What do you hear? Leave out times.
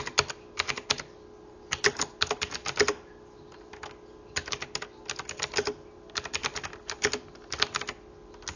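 Typing on a Havit tenkeyless mechanical keyboard with clicky blue switches and foam added inside the case. Runs of sharp key clicks come in irregular bursts with short pauses between them.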